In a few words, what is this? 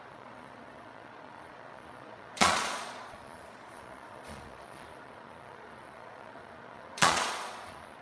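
nail gun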